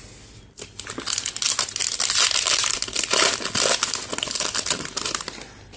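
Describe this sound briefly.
Foil trading-card pack being torn open and crinkled.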